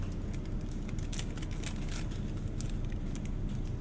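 Steady low background hum with irregular crinkling and crackling of a plastic bag being handled.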